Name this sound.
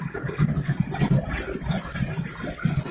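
computer mouse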